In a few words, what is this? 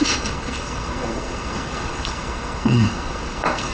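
tableware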